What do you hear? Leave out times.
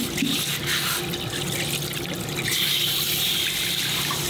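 Water spraying steadily from a handheld shampoo-basin sprayer onto a head of hair and splashing into a ceramic sink as the shampoo is rinsed out.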